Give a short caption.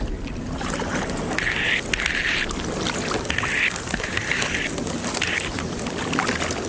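Kayak paddling on a lake: water splashing and dripping off the paddle blades in a run of short strokes, and water lapping at the hull.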